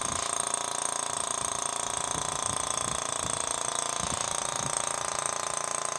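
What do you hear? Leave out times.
A/C vacuum pump running steadily, pulling vacuum on a car's air-conditioning system, with a few light knocks of handling.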